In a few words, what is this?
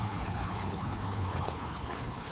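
footsteps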